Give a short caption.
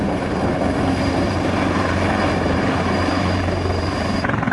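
Eurocopter EC725 Caracal twin-turbine helicopter: continuous rotor and turbine sound heard from several clips joined together, the sound changing abruptly at each cut. A steady high whine runs through the first section.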